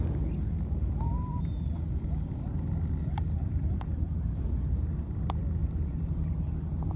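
Outdoor marsh ambience: a steady low rumble with a thin high steady whine, one short chirp-like call about one and a half seconds in, and a few sharp clicks.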